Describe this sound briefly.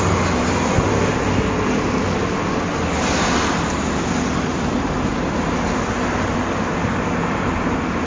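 Traffic noise from a moving car: a city bus passes close alongside.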